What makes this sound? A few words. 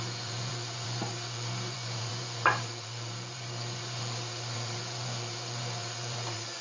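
wood planer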